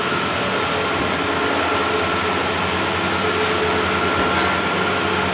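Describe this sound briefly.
Large-format outdoor banner printer running while it prints, a loud, steady mechanical whir with a faint high steady whine through it.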